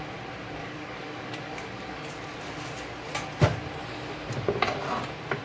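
Knocks and taps of a kitchen knife and an onion on a plastic cutting board as slicing begins, with one sharp knock about three and a half seconds in as the loudest sound, then a short run of lighter taps.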